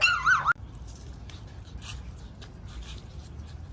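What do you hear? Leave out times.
Miniature Schnauzer puppy whimpering softly.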